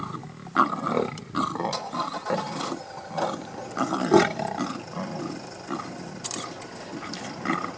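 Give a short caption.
Lions growling over a buffalo carcass as they squabble while feeding, in irregular outbursts.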